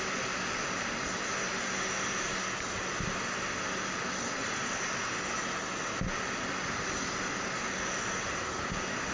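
Gravity-feed paint spray gun hissing steadily with compressed air as a coat of paint is sprayed in a spray booth. A few low thumps cut through, the loudest about six seconds in.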